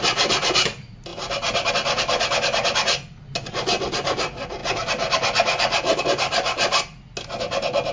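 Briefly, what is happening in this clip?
Hand file rasping back and forth on a refrigerator compressor's copper pipe stub, in runs of quick, even strokes broken by a few short pauses. The file is cleaning the joint to bare metal ready for brazing.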